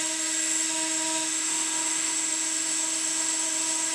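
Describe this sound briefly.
High-speed Wolfgang Engineering spindle on a CNC router running with a steady whine while a fine engraving bit routes isolation traces through the copper of a PCB blank. Several fixed tones hold level over a steady high hiss.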